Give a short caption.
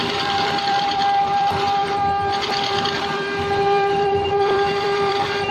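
Wood lathe running with a steady, high-pitched hum while the spinning wooden vase is sanded by hand.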